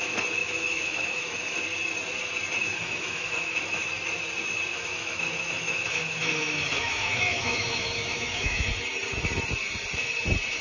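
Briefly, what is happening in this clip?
Angle grinder with an abrasive cut-off disc, mounted on a homemade sliding cut-off arm, running at full speed and cutting through metal bar with a steady high whine and grinding.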